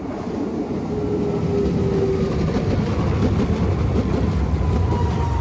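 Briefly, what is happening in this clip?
Hiroden 'Green Liner' articulated tram running past at close range.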